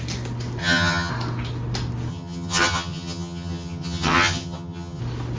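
Packing tape and wrapping being ripped and peeled off a box by hand: a few short tearing rips with rustling between, the two loudest about two and a half and four and a half seconds in.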